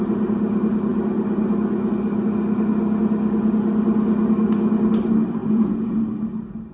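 Wood lathe motor running steadily with a low hum, dying away near the end.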